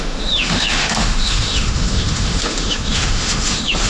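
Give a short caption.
Birds chirping.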